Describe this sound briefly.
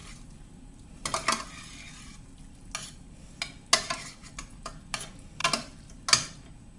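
Cooking utensil stirring ground Italian sausage in a pan on low heat: irregular clinks and scrapes against the pan over a faint steady sizzle.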